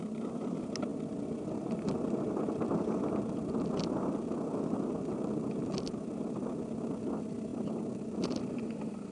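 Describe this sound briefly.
Steady rushing road noise heard while cycling along a city street, with scattered light clicks.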